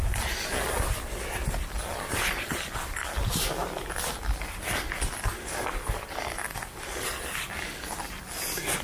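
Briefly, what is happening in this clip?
A hiker's footsteps walking up a grassy, stony slope: soft, irregular steps, with a low rumble underneath.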